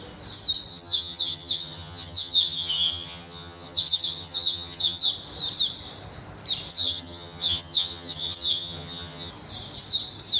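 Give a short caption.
Caged white-eye (mata puteh) singing a long, rapid run of high chirping notes, in phrases broken by short pauses.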